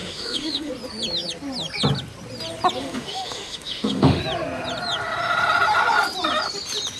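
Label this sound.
chicken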